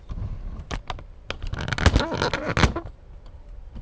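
Computer mouse clicks and desk handling noise, a run of sharp separate clicks, with a louder scraping, creaking stretch lasting about a second, about two seconds in.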